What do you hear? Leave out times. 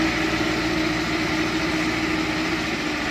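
Diesel engine of a loaded Chiến Thắng light truck running, with a knocking clatter.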